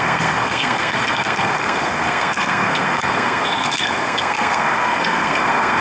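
Metal wing corkscrew being worked into a tight cork in a glass bottle: scattered small metallic clicks and ticks, the sharpest about three and a half seconds in as the wings ride up, over a steady low hiss.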